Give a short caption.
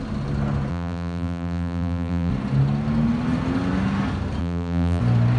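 Truck engine running at raised revs to drive a truck-mounted crane's hydraulic pump while the outrigger legs are lowered to level and stabilize the truck.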